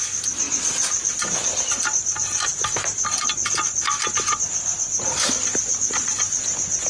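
A cricket chirping steadily in a fast, even trill. Scattered sharp clicks and knocks of the cast iron mill head being handled sound over it, the loudest about halfway through.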